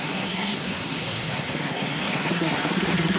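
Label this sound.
vehicle engine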